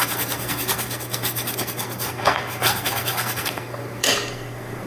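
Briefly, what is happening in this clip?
Bristle brush scrubbing oil paint onto a textured canvas in short scratchy bursts, with a few sharp taps that stand out as the loudest sounds. A steady low hum runs underneath.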